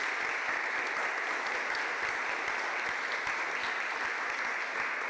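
An audience applauding: many people clapping together in a dense, steady round of applause.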